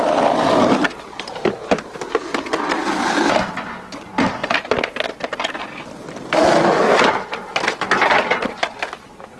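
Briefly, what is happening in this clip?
Skateboard wheels rolling over rough asphalt in several separate stretches, with sharp clacks of the board hitting the ground and curbs in between.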